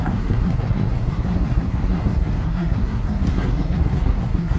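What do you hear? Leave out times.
Fishing boat's engine running steadily at low speed while a longline is paid out.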